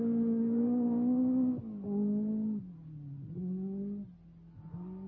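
Peugeot 205 T16 Group B rally car's turbocharged engine held steady at high revs for about two seconds, then breaking off and picking up again several times at lower pitch, getting fainter as the car moves away.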